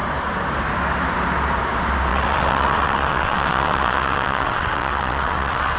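Steady road traffic noise from a divided highway, with a low rumble that swells a little in the middle.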